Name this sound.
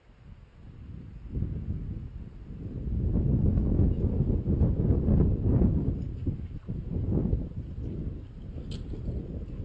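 wind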